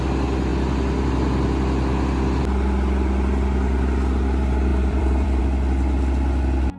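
Claas Mega 208 combine harvester's diesel engine running steadily with a deep drone. Its tone shifts slightly about two and a half seconds in, and the sound cuts off abruptly near the end.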